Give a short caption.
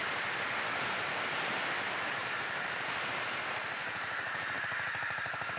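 Chainsaw cutting through a felled palmyra palm trunk at full throttle, with a fast, even engine rhythm.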